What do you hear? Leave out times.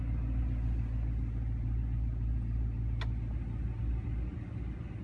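GMC Sierra AT4 pickup's engine idling, heard from inside the cab as a steady low hum.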